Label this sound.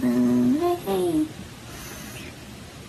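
humming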